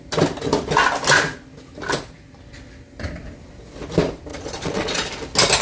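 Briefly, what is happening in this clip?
Plastic measuring cups clacking and clattering as they are sorted and nested back into sets, with other kitchen utensils rattling in a cardboard box: irregular clicks and clatters throughout.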